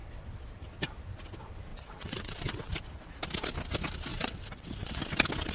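Packed casting sand being knocked and scraped off a freshly cast Pelton wheel bucket with a hand tool: gritty crumbling and scraping with many small clicks, and one sharp click about half a second in.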